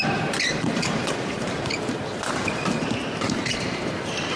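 Badminton doubles rally: sharp racket strikes on the shuttlecock at irregular intervals, mixed with short squeaks of players' shoes on the court.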